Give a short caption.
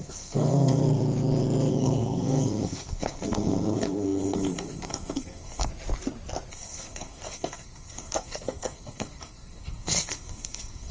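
Small Maltese or Shih Tzu-type dog growling in play over a plush toy.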